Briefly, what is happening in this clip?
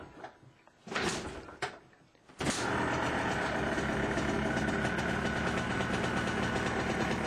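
Cold start of a 2002 Yamaha Blaster's single-cylinder two-stroke engine on full choke after weeks unused: a few kicks of the kick starter.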